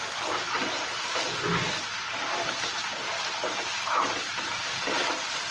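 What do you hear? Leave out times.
Badam halwa mixture (ground almonds, milk and sugar in ghee) sizzling in a nonstick frying pan while a plastic spatula stirs and scrapes it in many short strokes.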